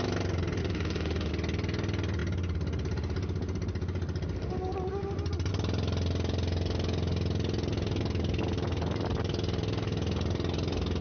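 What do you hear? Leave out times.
Small outrigger fishing boat's engine running steadily with an even low drone, over a hiss of wind and water as the boat rides choppy sea.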